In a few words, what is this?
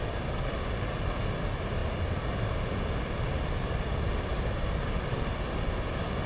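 background noise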